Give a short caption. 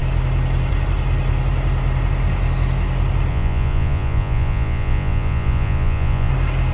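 EMD diesel locomotives idling: a steady, deep engine rumble with a fast, even pulse that does not change.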